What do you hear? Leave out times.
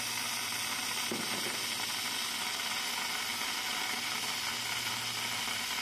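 20 kW IPG fiber laser cutting 50 mm mild steel with oxygen assist gas: a steady hiss of the gas jet and burning steel.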